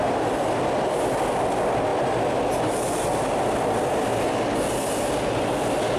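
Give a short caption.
TTC T-1 subway train coming in over the bridge and running past close alongside, steel wheels on the rails.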